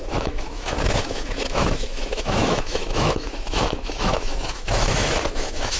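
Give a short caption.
Frozen shaved ice being bitten and chewed, crunching and crackling between the teeth in a dense, unbroken run of cracks.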